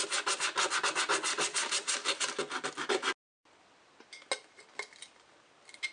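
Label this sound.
rubbing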